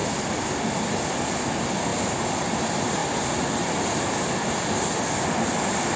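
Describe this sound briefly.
Train running on nearby track, out of sight.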